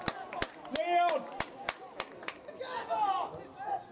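Spectators' voices shouting at a football match, with a fast, even run of about ten sharp clicks, about three a second, through the first two and a half seconds.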